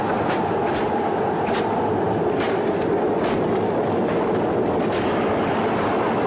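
Horse-drawn racing chariots: a steady, dense rumble of wheels and galloping hooves, with a sharp crack roughly once a second.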